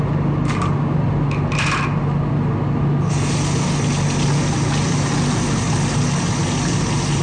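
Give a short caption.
Steady engine and road noise of a moving vehicle, with a strong low hum.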